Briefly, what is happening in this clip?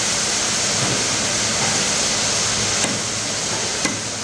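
Scattered knocks and taps of fish steaks and a knife being handled on a wooden chopping block, over a steady rushing background noise with a low hum.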